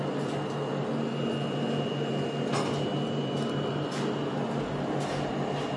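Steady low hum of a running appliance motor with a faint high-pitched whine, and a few light clicks.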